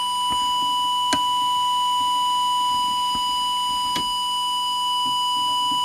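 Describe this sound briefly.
Steady single-pitched whistle of an audio test tone from an audio oscillator. It modulates a CB radio's transmitter while the deviation preset is being set, the deviation having been found very low. A few faint clicks come from the adjustment.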